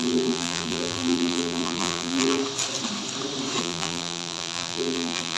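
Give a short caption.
A shawarma roll's paper wrapper rustling and crinkling as the roll is folded and wrapped by hand.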